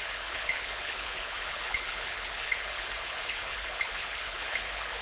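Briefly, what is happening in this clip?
Steady hiss of falling water, like a waterfall or rain.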